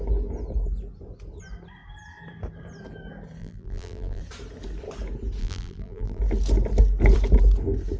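A rooster crowing once, about one and a half seconds in, a single call a little over a second long. Low rumbling and rustling on the microphone sit around it and are loudest near the end.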